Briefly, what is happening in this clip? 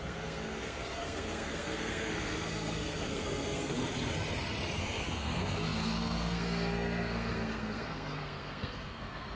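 Road vehicles passing by, their engine and tyre noise swelling and fading several times over a steady low rumble.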